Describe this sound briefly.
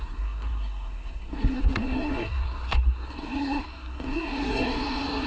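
Dirt bike ridden along a forest singletrack, its engine revving up and falling back again and again as the rider works the throttle, over a steady low rumble.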